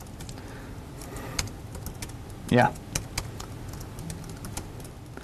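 Computer keyboard keys tapped in scattered, irregular keystrokes as commands are typed at a terminal, over a steady faint background hiss.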